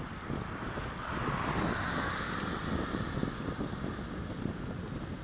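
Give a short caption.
Wind buffeting a phone microphone on a moving bicycle, a dense low rumble.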